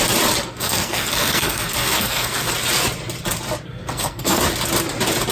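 Light metallic clinks and scrapes from ceramic-coated motorcycle exhaust pipes being handled.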